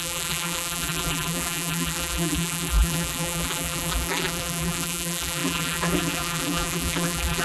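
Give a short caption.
Sliced mushrooms sizzling steadily in a hot nonstick frying pan.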